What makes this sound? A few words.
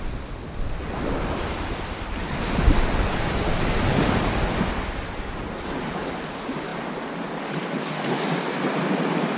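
waves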